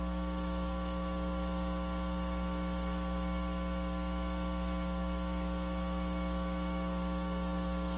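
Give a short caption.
Steady electrical mains hum with a stack of overtones, unchanging in pitch and level.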